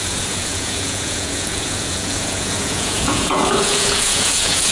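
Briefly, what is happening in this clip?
Marinated chicken pieces frying in oil and butter in a pan over a high gas flame.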